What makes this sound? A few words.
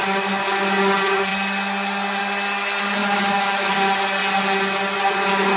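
orbital sander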